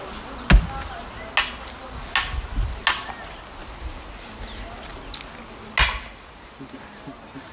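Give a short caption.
Sledgehammer striking a steel splitting wedge set in a log, driving it in to split the wood.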